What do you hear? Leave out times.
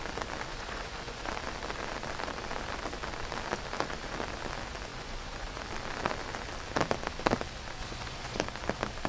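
Steady rain falling, with many sharp, close drop hits scattered through it.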